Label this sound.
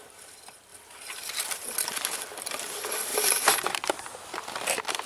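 grass rustling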